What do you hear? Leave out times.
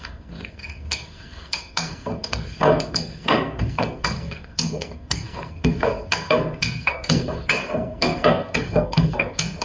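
Wooden rolling pin rolling dough out into a thin sheet on a floured granite worktop.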